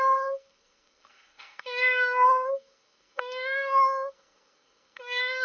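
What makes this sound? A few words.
cat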